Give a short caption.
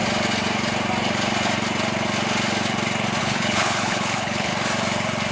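Small 6.5 HP petrol engine running steadily under load, driving a chaff cutter's rotating blades as corn stalks and grass are fed in and chopped.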